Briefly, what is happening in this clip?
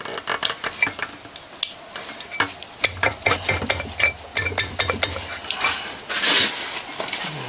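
Irregular light metal clicks and scrapes as a steel cylinder is rocked and eased down over a piston while a small screwdriver presses the piston rings into the bore, the rings catching on the cylinder's lower edge.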